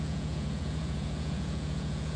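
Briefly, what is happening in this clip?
Engine and propeller of a light high-wing propeller airplane droning steadily in cruise, heard from inside the cabin with a rush of airflow over it.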